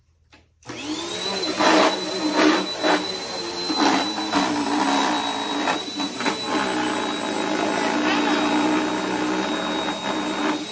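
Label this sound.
vacuum cleaner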